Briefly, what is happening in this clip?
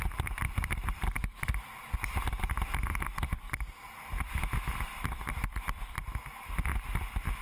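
BMX bike racing down a start hill and around a dirt supercross track, heard from a camera on the handlebars: wind buffeting the microphone, with the rumble and rattle of the bike jolting over the dirt. The sound is loud and continuous, full of short knocks and gusts.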